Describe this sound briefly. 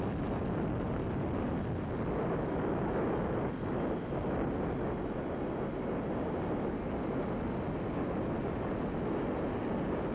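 Steady rumble of a vehicle driving at speed, engine, tyre and wind noise together, heard from inside the vehicle.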